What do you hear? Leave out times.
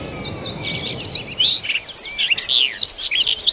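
Several birds chirping and singing at once, a dense run of quick, overlapping chirps over a faint background hiss.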